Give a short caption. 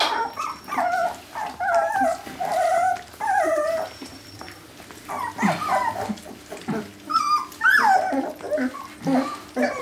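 Jämthund puppies whining and yipping in runs of short, wavering high calls.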